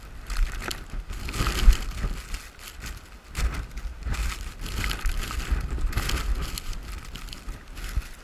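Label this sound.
wind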